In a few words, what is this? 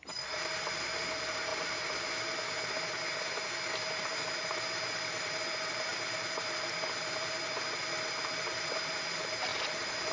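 lathe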